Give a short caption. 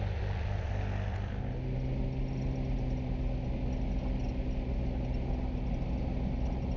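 Piston engine of a single-engine propeller plane running steadily at low power on the ground.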